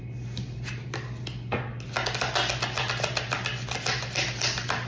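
A deck of oracle cards shuffled by hand: a few soft card clicks at first, then from about two seconds in a quick, dense run of card-on-card clicks, over a steady low hum.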